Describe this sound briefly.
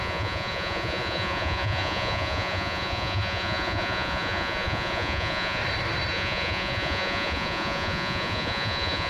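Boeing 767-300's two jet engines running as the airliner taxis.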